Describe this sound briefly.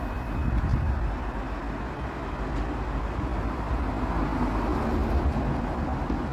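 Cologne Stadtbahn light-rail train running out of the station and away along the track, under heavy wind buffeting the microphone.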